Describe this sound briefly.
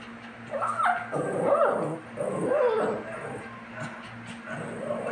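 Shih Tzu whining.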